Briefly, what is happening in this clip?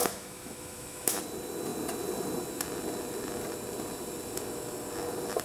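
A few sharp clicks.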